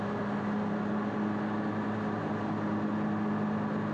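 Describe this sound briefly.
Bad Boy ZT Elite zero-turn riding mower's engine running at a steady speed while mowing, a constant drone with no change in pitch.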